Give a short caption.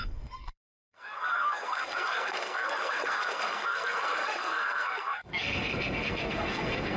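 Domestic geese honking. First comes a run of loud, repeated honks; after a brief break, a flock calls over one another in quick overlapping honks.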